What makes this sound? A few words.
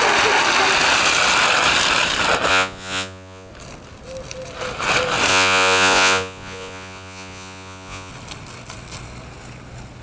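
hose spray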